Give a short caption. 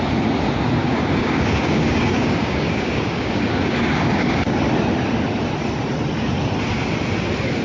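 Surf from a rough sea breaking and washing up a sandy beach.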